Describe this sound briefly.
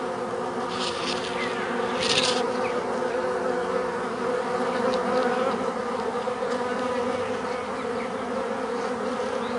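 A small cluster of honeybees on the ground buzzing steadily, a hum of several overlapping tones. A few brief hissy rustles break in now and then.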